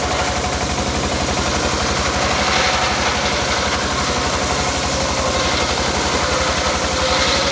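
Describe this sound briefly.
Stationary single-cylinder diesel engine running steadily, driving a homemade circular saw as a timber plank is ripped lengthwise.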